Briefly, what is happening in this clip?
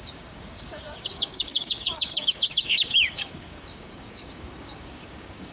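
A small songbird singing.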